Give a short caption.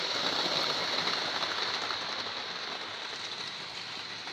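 Hornby OO-gauge Coronation Scot model trains running round the layout: a steady rattling hiss of small wheels on the track and the locomotive motors.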